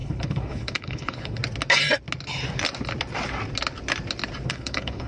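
Car cabin noise: a steady low engine and road rumble with frequent small clicks and rattles, and a short hiss about one and a half seconds in.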